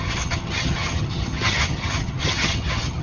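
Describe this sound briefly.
Trampoline creaking and rattling, with repeated low thuds, as two people bounce and jump on the mat.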